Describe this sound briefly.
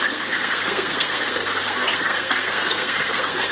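Water pouring steadily from a pipe into a koi pond, a constant splashing rush with no break.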